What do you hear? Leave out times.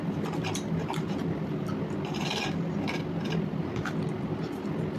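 A fork clicking and scraping on a plate while someone eats and chews.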